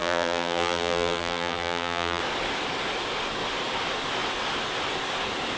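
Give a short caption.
Steady rush of air from a blower hose played over a duck's feathers, drying the bird and fluffing up matted down feathers until they separate.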